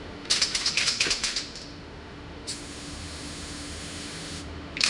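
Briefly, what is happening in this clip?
Aerosol can of 2K clear coat spraying headlight lenses.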